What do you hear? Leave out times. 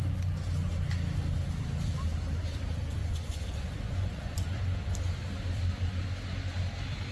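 A low, steady outdoor rumble.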